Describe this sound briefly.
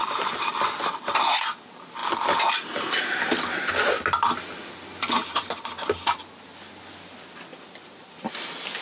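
Soldering iron tip being cleaned in a brass-wool tip cleaner: repeated bursts of scratchy metallic clinking and rustling with short pauses between them.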